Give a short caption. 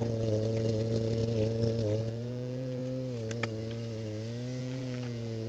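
A small engine running steadily.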